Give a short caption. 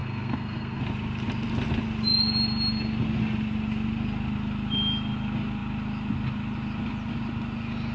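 Mitsubishi Pajero TR4 engine running steadily as the SUV crawls slowly up out of a deep eroded rut. A few short, high chirps sound over it now and then.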